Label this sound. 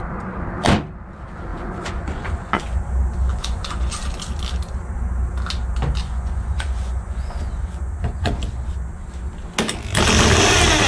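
hammer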